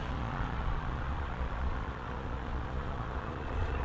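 Steady background hum and hiss with low droning tones, unchanging throughout: the kind of constant noise from a running machine or distant traffic.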